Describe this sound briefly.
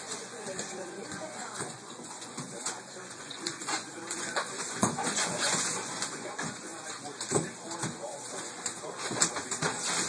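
A dog being dragged across a tile floor in a game of tug of war: faint scuffs, slides and claw clicks on the tiles.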